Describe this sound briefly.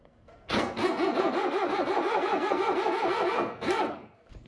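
Air impact wrench running in three bursts, undoing a bolt on the engine: a short spin-up.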